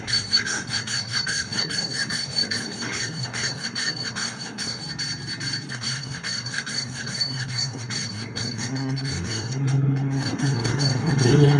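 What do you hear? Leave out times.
A valve being lapped by hand into its seat in a small air-cooled engine cylinder head: gritty metal-on-metal rubbing.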